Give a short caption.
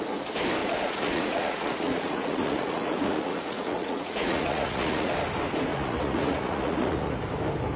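Large hailstones pelting down hard, a dense noise of many hailstone impacts on pavement and nearby cars.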